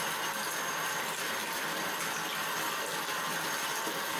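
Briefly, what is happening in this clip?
Bathroom sink tap running in a thin stream onto a puppy's fur and into the basin, a steady splashing hiss as the puppy is wetted down.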